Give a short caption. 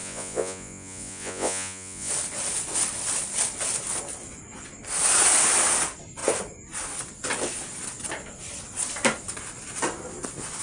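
Scattered light knocks and clatter of metal baking trays being handled at the bakery racks.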